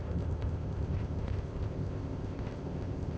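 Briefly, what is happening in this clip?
Car driving along a gravel road, heard from inside the cabin: a steady low engine and tyre rumble, with a few short knocks and rattles from bumps and stones.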